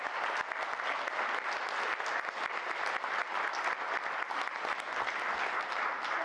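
Audience applauding in a lecture hall: many hands clapping steadily, tailing off near the end.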